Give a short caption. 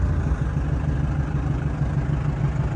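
Telehandler's diesel engine running steadily at low revs.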